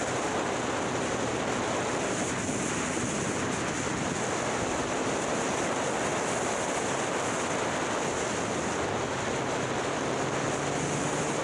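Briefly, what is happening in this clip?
Wind rushing over the microphone of a moving motorcycle, with the engine's note faintly beneath it, its pitch stepping up and down a few times with speed.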